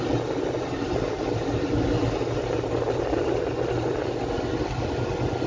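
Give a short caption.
Car engine and road noise heard from inside the cabin while driving, a steady drone with a faint hum; the car has just had its oil changed.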